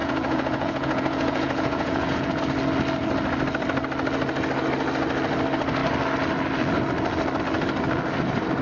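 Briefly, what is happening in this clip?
Helicopter rotor chop and engine running.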